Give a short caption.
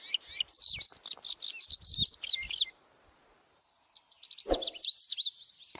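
Birds chirping and trilling in short bursts.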